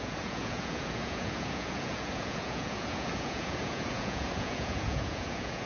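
A fast mountain river rushing over rocks in white-water rapids: a steady, dense rushing noise of churning water close by.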